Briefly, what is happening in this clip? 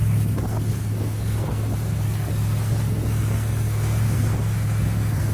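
A vehicle engine runs with a steady low hum while driving through floodwater, with a wash of water and wind noise.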